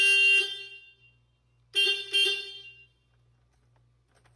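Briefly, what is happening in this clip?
The horn of a GEM electric car, sounded from its horn button.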